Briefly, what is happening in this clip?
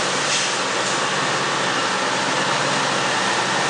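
Diesel freight locomotive's air horn sounding the grade-crossing signal as the train approaches.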